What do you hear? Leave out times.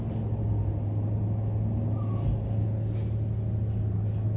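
Scania K230UB bus's diesel engine heard from inside the bus, running with a steady low drone while the bus stands at a stop.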